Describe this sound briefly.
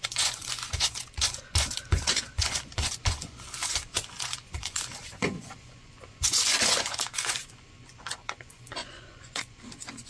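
Brown paper and magazine cutouts crinkling and rustling as they are handled and pressed onto a page, in a run of small crackles and taps.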